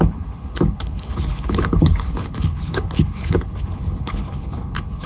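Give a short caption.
A small screwdriver working the tiny cap screws on a Vetus anti-siphon valve, giving scattered faint clicks and scrapes over light rustling.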